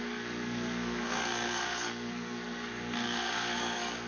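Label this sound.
wire wheel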